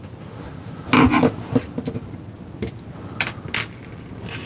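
Masterclip Hunter horse clipper parts being handled and pulled apart: a short clatter of plastic and metal about a second in, then a few sharp clicks, two close together past the middle, and a brief light scrape near the end.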